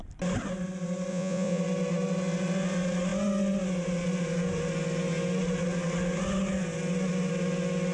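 FPV quadcopter's brushless motors and propellers spinning up suddenly about half a second in, then a loud, steady buzzing whine, heard close up from the camera on the quad, its pitch rising slightly twice as the throttle changes.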